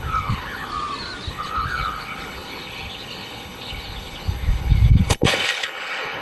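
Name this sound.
rifle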